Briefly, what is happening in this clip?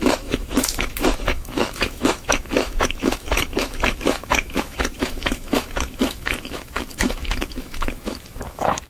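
Close-miked eating: a person biting and chewing cheesy lasagna.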